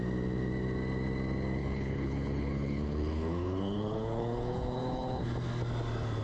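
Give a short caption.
Sport motorcycle engine at racetrack pace, heard from on board: the revs climb and fall repeatedly through gear changes.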